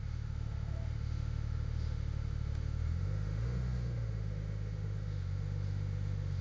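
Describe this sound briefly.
Porsche 911 flat-six engine idling steadily, with a few brief, slight rises in revs.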